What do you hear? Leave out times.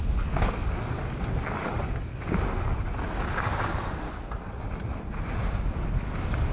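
Wind rushing over the action camera's microphone as a Commencal Supreme DH29 downhill mountain bike runs down a dirt trail, with tyre noise and frequent knocks and rattles of the bike over bumps.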